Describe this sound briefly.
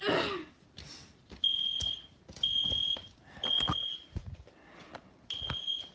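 Fire alarm sounding a high beep in groups of three with a short pause between groups: the temporal-three evacuation signal, set off by a pulled manual pull station. Occasional faint knocks sound between the beeps.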